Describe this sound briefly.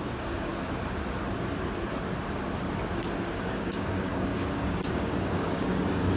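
A cricket trilling steadily in the background, a high pulsing tone that breaks off briefly a couple of times.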